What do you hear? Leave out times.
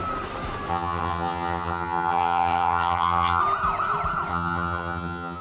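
Emergency vehicle sirens.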